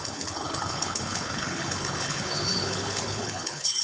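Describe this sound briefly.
Stick (arc) welding.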